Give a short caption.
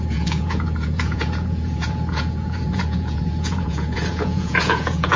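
Rustling and crinkling of a bag as hands rummage through it.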